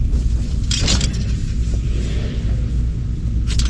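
Kawasaki KLX110 pit bike being handled off a hitch-mounted carrier: short metallic clanks and rattles about a second in and again near the end, over a steady low rumble.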